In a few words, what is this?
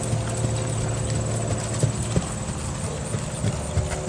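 horse hooves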